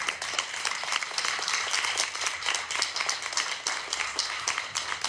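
Audience applauding, many hands clapping at once; it starts suddenly and keeps up steadily.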